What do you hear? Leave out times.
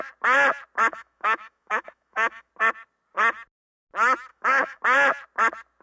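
Duck quacking in quick runs of about ten quacks each.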